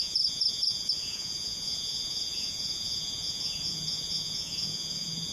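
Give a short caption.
Night-time forest chorus of insects.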